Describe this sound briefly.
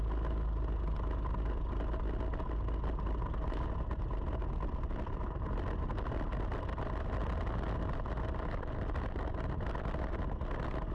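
Go-kart engine running, loud and close as heard from a camera mounted on the kart, a dense steady drone whose pitch changes little.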